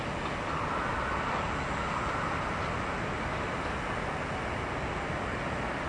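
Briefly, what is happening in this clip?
Steady, unbroken din of diesel engines and heavy machinery, such as a fire engine's pump and excavators working a collapsed-building debris pile.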